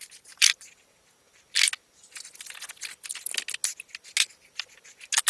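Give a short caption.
Hand crimping tool pressing terminal ends onto 8-gauge battery-charger wire: three sharp clicks amid light rustling and clicking of cable and terminal.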